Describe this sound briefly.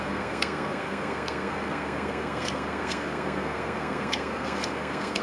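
Carving knife slicing small chips from a basswood carving.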